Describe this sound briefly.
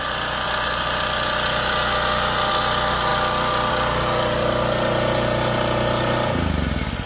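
Portable generator's small single-cylinder engine running steadily.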